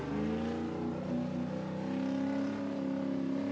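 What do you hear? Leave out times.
Off-road buggy engine accelerating.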